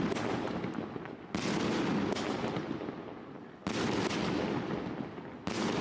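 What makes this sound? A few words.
firework cake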